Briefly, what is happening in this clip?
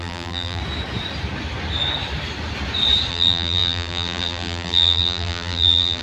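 Freight train of covered hopper wagons rolling past, its wheels squealing in repeated high-pitched bursts over a steady rumble and clatter on the rails.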